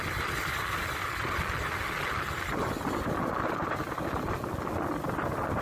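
Small waves breaking and washing up a sandy beach, with wind rumbling on the microphone; the surf swells a few times.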